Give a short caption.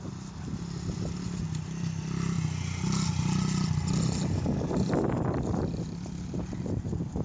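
Honda CRF50 mini dirt bike's small four-stroke single-cylinder engine running as the bike rides up close, getting louder.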